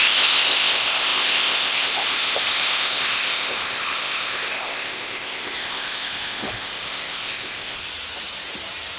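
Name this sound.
steam locomotive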